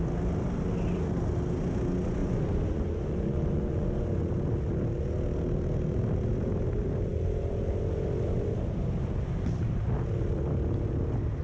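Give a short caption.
Go-kart engine heard from on board the kart.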